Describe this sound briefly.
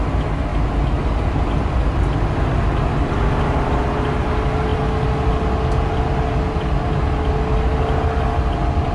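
BMW 328i's turbocharged 2.0-litre inline-four running continuously under hard driving at track speed. It is heard inside the cabin together with tyre and road rumble.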